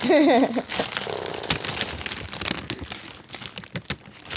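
Clear plastic wrapping crinkling and crackling as it is handled and pulled at, with a brief wavering voice-like sound near the start.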